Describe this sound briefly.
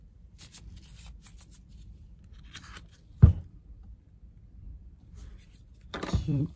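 Soft rustling and small clicks of hands handling a paper gift tag and thin ribbon.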